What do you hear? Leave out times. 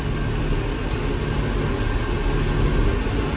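Tractor engine running steadily, heard from inside the cab as a low rumble.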